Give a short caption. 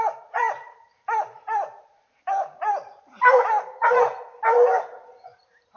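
Hunting hounds barking at a bear up a tree, in quick runs of several barks with short pauses between.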